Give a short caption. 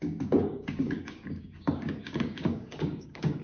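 One-handed trigger bar clamp being tightened onto a wooden board on a workbench.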